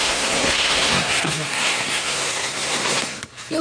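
Rustling handling noise with scattered small clicks as a hand-held camera is moved. It cuts off abruptly about three and a half seconds in, and a voice starts just after.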